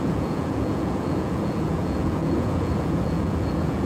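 A steady low rumble of background noise, even throughout, with no distinct events.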